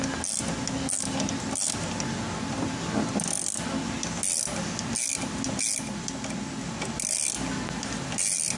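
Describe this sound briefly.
Ratcheting wrench clicking in runs of strokes with short pauses, as threaded fittings are tightened into the lid of an oil catch can.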